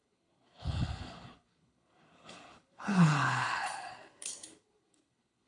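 A woman yawning: a breathy intake about half a second in, then a long voiced exhale a couple of seconds later that slides down in pitch and ends in a short breath out.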